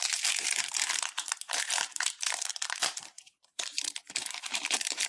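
Foil wrapper of a baseball trading-card pack crinkling and tearing as it is worked open, with a short pause about three and a half seconds in; the pack is stubborn to open.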